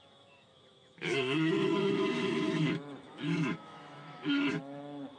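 Red deer stag roaring: one long, loud rutting roar about half a second in, then two short grunting roars.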